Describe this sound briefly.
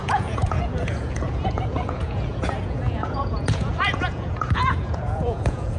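Volleyball rally on sand.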